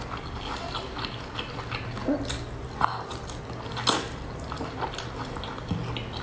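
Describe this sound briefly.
Close-miked slurping and wet chewing of wide flat noodles: many short sucking slurps and lip smacks scattered irregularly, a few with a brief whistling tone, over a steady low hum.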